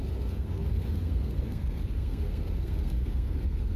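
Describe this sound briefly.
Steady low rumble of a vehicle driving on a rain-soaked road, heard from inside the cab, with tyre hiss from the wet surface.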